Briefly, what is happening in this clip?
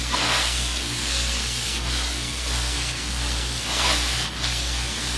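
A hand pad rubbed back and forth over the degreased steel top of a surface grinder's magnetic chuck.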